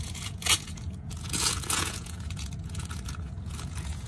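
Clear plastic food wrapping crinkling as it is handled, with a sharp crackle under a second in and a longer rustle around two seconds in, over a steady low hum.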